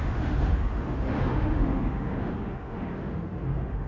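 Deep cinematic boom from the trailer-style soundtrack dying away in a low rumble, fading steadily as the intro ends.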